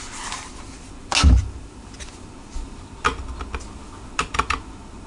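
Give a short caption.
Typing on a custom 60% mechanical keyboard with Hi-Tek 725 "space invader" white linear switches in an aluminum sandwich case: runs of rapid keystrokes with short pauses between.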